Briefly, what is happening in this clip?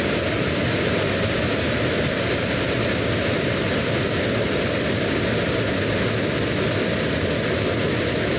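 Steady, even rush of water pouring over a dam into a spring-fed stream.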